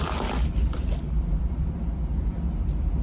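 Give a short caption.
Metal costume jewelry being handled and sorted: chains, pendants and charms clink and rattle in short spells of clatter, several times over, above a steady low hum.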